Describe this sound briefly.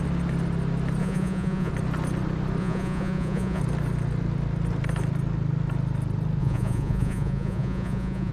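Yamaha Mio automatic scooter's small single-cylinder engine running steadily while riding, under a continuous rush of road noise.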